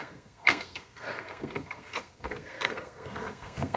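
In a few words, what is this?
door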